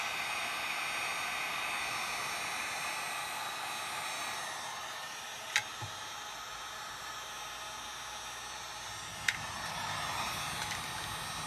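Wagner electric heat gun blowing steadily, its hot air shrinking heat-shrink tubing over soldered fan wires. Two sharp clicks break through, one near the middle and one about three-quarters of the way in.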